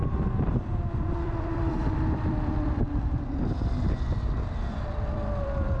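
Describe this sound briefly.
Surron Light Bee electric dirt bike ridden off-road: heavy wind rumble on the microphone.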